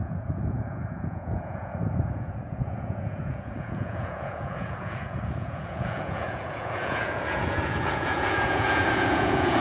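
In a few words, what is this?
jet airliner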